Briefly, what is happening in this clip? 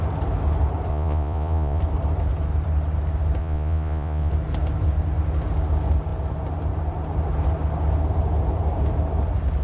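A car driving on the road: a steady low rumble of engine and tyre noise, with a few faint ticks.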